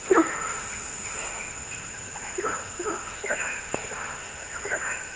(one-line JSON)
{"title": "Wucheng Village, Yuchi Township, Nantou County - Frogs chirping", "date": "2016-04-19 19:09:00", "description": "Frogs chirping, Firefly habitat area\nZoom H2n MS+XY", "latitude": "23.93", "longitude": "120.90", "altitude": "756", "timezone": "Asia/Taipei"}